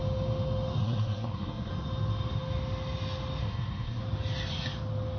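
Automatic tunnel car wash heard from inside the car: a steady machine drone with a constant hum and low rumble as water runs over the windshield, and a short hiss of spray about four seconds in.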